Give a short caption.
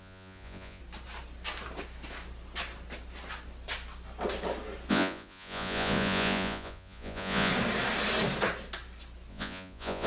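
Unpacking and handling sounds: scattered knocks and clacks of plastic parts and packaging set down on a wooden bench.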